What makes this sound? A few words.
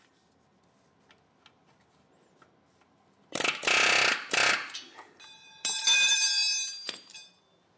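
impact wrench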